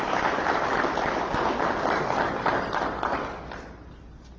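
Audience applauding, a dense patter of many hands clapping that dies away about three and a half seconds in.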